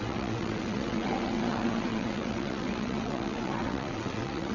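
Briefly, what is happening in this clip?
R160A subway car standing in a station, its equipment giving a steady electrical hum with a constant low drone and a rushing, air-like noise.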